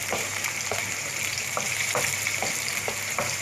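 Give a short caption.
Sliced onions sizzling steadily in hot oil in a frying pan, with frequent short scrapes and taps of a spatula stirring them; the onions are being fried to light brown.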